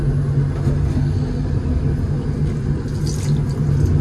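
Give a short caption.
Steady low rumble of a passenger train in motion.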